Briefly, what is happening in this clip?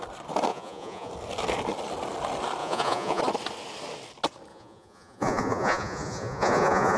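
Skateboard wheels rolling, with sharp clacks and knocks of the board popping and landing, changing abruptly several times between clips.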